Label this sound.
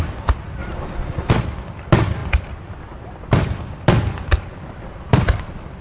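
fireworks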